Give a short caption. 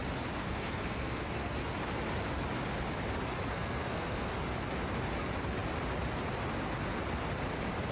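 The Rhine Falls, a large river waterfall, heard close up: a loud, steady rush of water crashing over rocks.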